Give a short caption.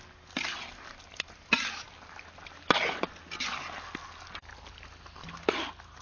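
Metal utensil scraping and clacking against a steel wok while mixing raw chicken wings into a thick chili paste, with wet sticky squelching. The strokes are irregular.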